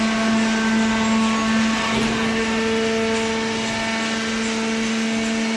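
Hydraulic baler's power unit running, the electric motor and hydraulic pump giving a steady hum with several overtones over a hiss.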